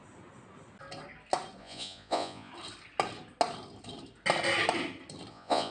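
Metal spoon clinking and scraping against a steel vessel as whole spices are pushed around in it: a string of sharp, irregular clinks roughly every half second, with a longer scrape about two-thirds of the way through.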